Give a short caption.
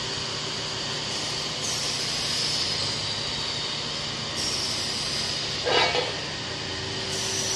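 Steel grating welding machine running: a steady machine hum with a steady tone.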